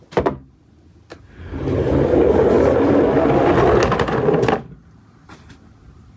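A plastic toy garbage truck is set down on a wooden board with a knock, then its plastic wheels rumble for about three seconds as it rolls down the wooden slope, ending in a knock as it stops.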